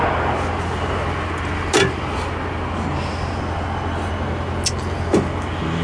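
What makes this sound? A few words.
gas hob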